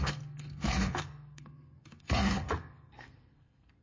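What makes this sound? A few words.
file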